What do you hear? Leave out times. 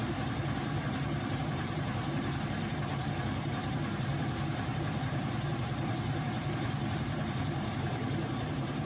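Whirlpool top-loading washing machine running steadily with a low, even motor hum and no breaks.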